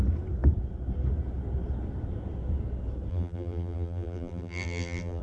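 Steady low outdoor rumble, with one sharp click about half a second in and a brief high-pitched squeal near the end.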